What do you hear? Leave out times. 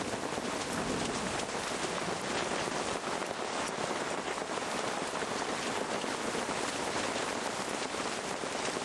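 Hail falling with heavy rain in a thunderstorm: a loud, steady, dense patter of many small impacts.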